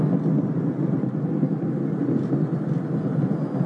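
Steady, loud roar of the Space Shuttle's solid rocket booster burning during ascent, heard on board the booster, with a rushing, noisy rumble and no single pitch.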